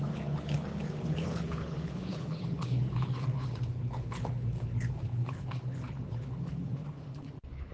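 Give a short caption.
Popcorn being chewed and crunched by mouth, with many small crisp crackles as mouthfuls are bitten and chewed.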